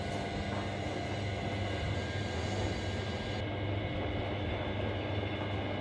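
Metal lathe running with a steady low hum and mechanical noise as its cutting tool resurfaces the face of a truck flywheel.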